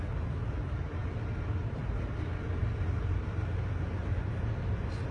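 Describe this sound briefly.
Steady low rumble of a car driving on the road, engine and tyre noise.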